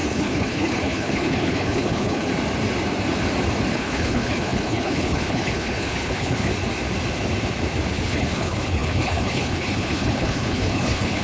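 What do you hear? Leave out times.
A mixed freight train rolling past behind a PKP Cargo ET41 electric locomotive. There is a steady, continuous rumble of the wagons with wheel clatter on the rails.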